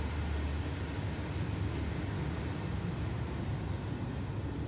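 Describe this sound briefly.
Passenger coaches of a diesel-hauled express train rolling past along the platform, a steady rumble of wheels on rail.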